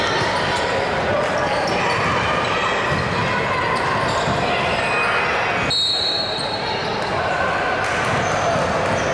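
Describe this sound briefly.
Basketball game sound in a large, echoing gym: a ball dribbling on a hardwood court, players' sneakers squeaking now and then, and players' and onlookers' voices calling out.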